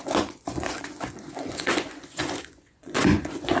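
Parcel packaging crinkling and tearing as it is wrestled open by hand, in short crackles with a brief pause about three seconds in, then a louder rip near the end as it finally gives.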